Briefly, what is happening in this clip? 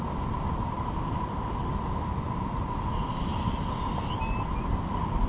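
Steady rush of river current flowing past an inflatable raft on a shallow, rocky rapid.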